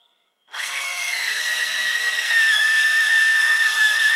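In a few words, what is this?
angle grinder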